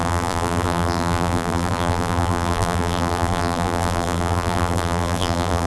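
Outdoor ambience: a steady low rumble with a few faint, brief bird chirps scattered through.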